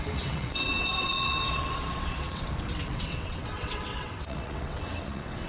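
Water running from a wall tap during hand-washing. About half a second in, a bright metallic ring is struck once and dies away over about a second and a half, typical of a temple bell.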